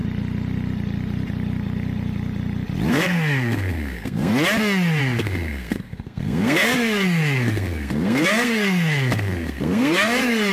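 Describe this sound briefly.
Yamaha XSR900's 847 cc inline-three engine revved in place through aftermarket LeoVince twin mufflers: five quick throttle blips, each rising sharply and falling back to idle.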